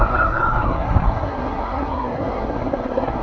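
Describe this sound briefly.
Suzuki DR650's single-cylinder four-stroke engine running steadily as the motorcycle is ridden along hard sand, with a rough low rumble of wind on the microphone.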